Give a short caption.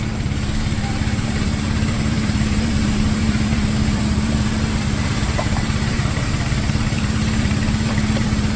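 An engine running steadily at an even, unchanging speed, a constant low hum.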